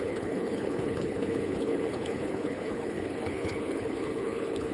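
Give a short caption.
O scale high-rail model train rolling along its track, heard from the flat car it pushes: a steady running hum and rumble with occasional faint clicks.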